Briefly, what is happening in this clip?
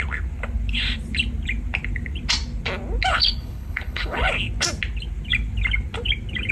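Pet budgerigar chattering: a continuous stream of quick chirps, clicks and warbles, mixed with mimicked words such as "play".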